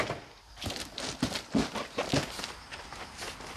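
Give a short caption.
Doors handled and footsteps: a handful of separate knocks and thuds.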